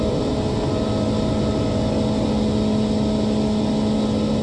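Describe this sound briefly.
Twin Mercury Verado 250 hp outboards running steadily at wide-open throttle, about 5,400 rpm, with wind and water rush.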